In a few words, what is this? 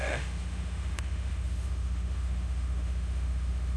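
car engine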